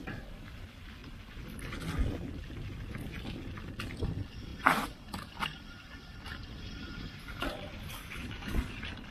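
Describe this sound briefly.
Mountain bike riding down a leaf-covered dirt trail, heard through a camera mounted on the bike: a steady rumble of tyres and frame vibration with frequent sharp knocks and rattles as it hits bumps.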